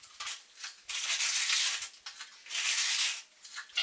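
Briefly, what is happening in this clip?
Water poured from a watering can onto dry perlite and fire cement in a bucket, heard as several gritty, rushing spells.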